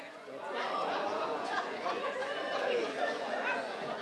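Many voices chattering at once, overlapping with no single speaker standing out, swelling about half a second in.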